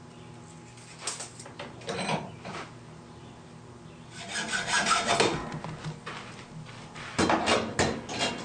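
Hand file rasping on iron held in a leg vise. A couple of single strokes come first, then a long loud stretch about halfway through, then a quick run of strokes near the end.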